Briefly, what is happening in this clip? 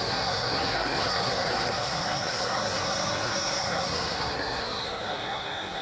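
Onboard sound of a scratch-built foam RC Vulcan model's motor whining in flight, with heavy wind rush over the nose-mounted keychain camera.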